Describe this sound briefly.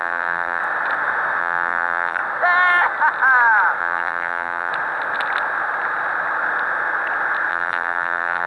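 Steady wind rush over the microphone of a Honda CBF250 motorcycle riding at speed, the engine lost beneath it.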